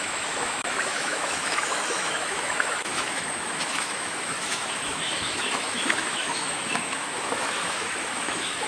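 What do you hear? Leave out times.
Shallow forest stream running over rocks, a steady rushing.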